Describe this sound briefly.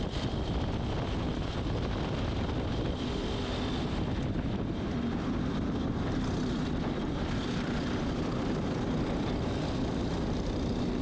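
Racing go-kart engine running hard, heard from on board the kart, its pitch rising and falling as the kart accelerates and slows around the track.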